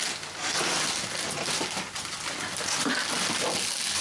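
Plastic packaging bag crinkling and rustling, with cardboard scraping, as a plastic-wrapped vacuum cleaner body and hose are pulled out of a cardboard box. There are a few sharper rustles near the end.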